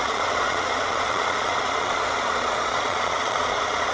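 Riello oil burner's motor, fan and fuel pump running steadily with a constant hum, but not firing: the fuel solenoid valve gets only 60 V instead of its 230 V, so it stays shut and no oil is sprayed.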